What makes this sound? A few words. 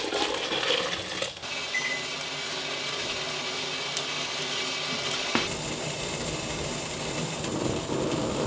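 maple sap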